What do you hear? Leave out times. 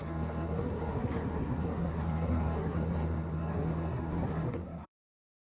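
Fishing boat's engine running under way: a steady low drone under a rushing noise.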